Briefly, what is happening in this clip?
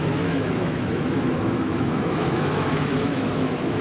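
Several 305 sprint cars running around a dirt oval, their V8 engines drawing a steady din with engine notes that rise and fall as the cars pass and go through the turns.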